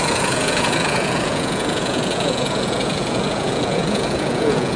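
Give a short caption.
Indistinct chatter of many voices in a busy exhibition hall, mixed with the steady running of model garden-railway locomotives circling the layout.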